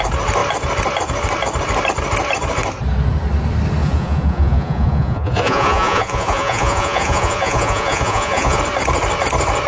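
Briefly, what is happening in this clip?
Golf R32's 3.2 VR6 engine being cranked over by the starter motor with all spark plugs out and the throttle wide open for a compression test, so it spins without firing.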